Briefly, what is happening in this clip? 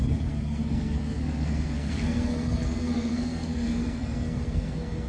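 Scania R450 tractor unit's diesel engine idling steadily, a low, even rumble with a steady hum over it.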